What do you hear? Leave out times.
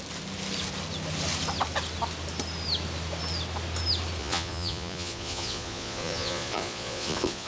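Knife chopping and cutting meat on a wooden block, irregular sharp knocks.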